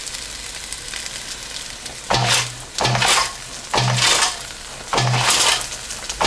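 Cook's Essentials air fryer basket of hot breaded shrimp and French fries shaken five times, each shake a short rattling rush of the food tumbling in the basket. A steady sizzling hiss runs between the shakes.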